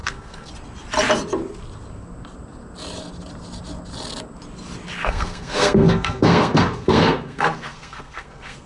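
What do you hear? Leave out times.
Pencil rubbing along lumber while boards and a speed square are shifted and knocked about on the work surface.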